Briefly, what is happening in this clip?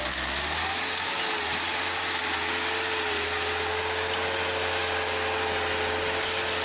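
Bobcat 753G skid-steer loader's diesel engine running hard with a steady whine.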